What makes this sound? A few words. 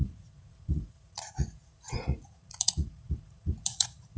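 clicks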